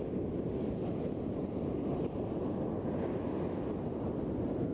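Wind buffeting the microphone over the steady rush of breaking ocean surf.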